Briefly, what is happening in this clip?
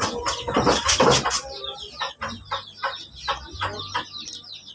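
Birds calling in short, repeated chirps and clucks.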